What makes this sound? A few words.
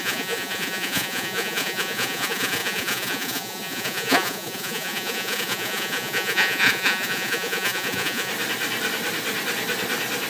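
dog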